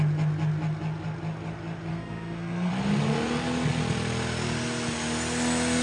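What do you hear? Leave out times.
Turbocharged diesel pulling tractor's engine revving in quick pulses at the line.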